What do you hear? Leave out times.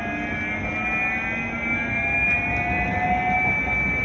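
Interior ride noise of a moving GT6N low-floor tram: a steady rumble with several whining tones that drift slowly up and down in pitch, and a few light clicks.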